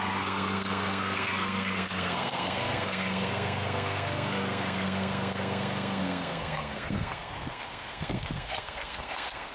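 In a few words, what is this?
motor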